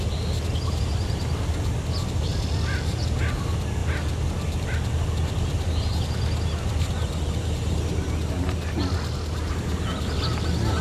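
Scattered short calls and chirps from a flock of ducks on the water, over a steady low hum.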